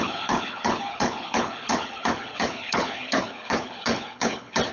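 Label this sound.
hammer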